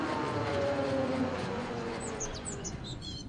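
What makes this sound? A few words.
engine, birds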